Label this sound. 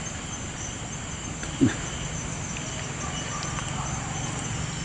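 crickets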